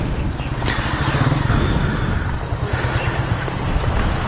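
Motorcycle engine idling steadily, a continuous low rumble.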